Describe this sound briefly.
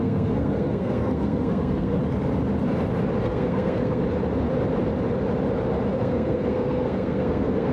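Steady running noise of an E5 series Shinkansen heard from inside the passenger cabin: an even, unbroken rumble with a faint hum.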